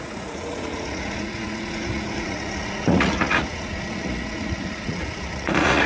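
Manitou telehandler's engine running while its hydraulic quick hitch picks up a steel bucket off a trailer, with a loud clank about three seconds in and a further rattle of clanks near the end as the hitch and bucket knock together.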